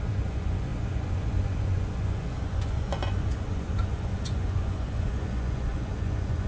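A fan running steadily, a low hum with a hiss over it, and a few faint light ticks between about two and a half and four seconds in.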